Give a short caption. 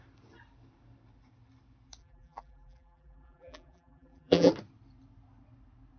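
Handling noise of crochet work: fingers rubbing yarn and a crocheted piece.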